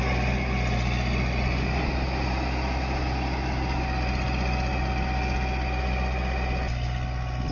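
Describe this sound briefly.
Diesel engines of a JCB 3DX backhoe loader and a Kubota MU4501 tractor running steadily.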